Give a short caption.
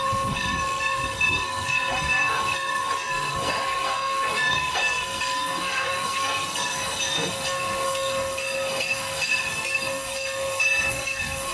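N&W M-class 4-8-0 steam locomotive 475 moving slowly past with a long, loud steam hiss carrying several steady ringing tones at once, held without a break.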